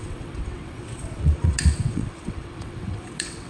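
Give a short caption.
Nail nippers snapping through a thickened, crumbling fungal toenail.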